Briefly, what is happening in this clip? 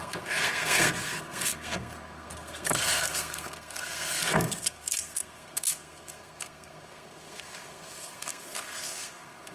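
Handling noise around a solid oak cupboard.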